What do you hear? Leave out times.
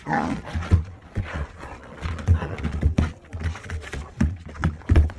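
Two Akita dogs play-wrestling: scuffling and panting, with irregular thumps of bodies and paws against the floor and each other.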